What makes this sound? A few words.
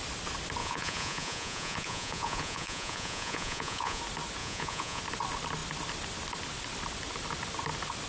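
tennis ball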